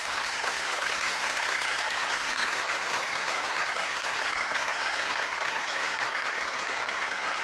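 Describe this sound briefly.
Applause from a crowd.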